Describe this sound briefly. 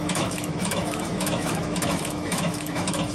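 Workshop machinery running.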